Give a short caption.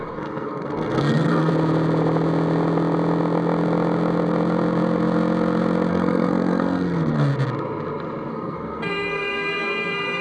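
Motorcycle engine pulling hard.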